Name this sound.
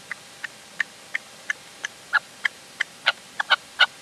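partridge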